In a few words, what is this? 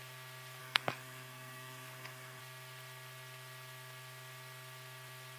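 crickets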